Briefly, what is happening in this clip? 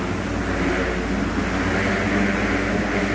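Motorcycles circling inside a steel-mesh globe of death, their engines revving continuously.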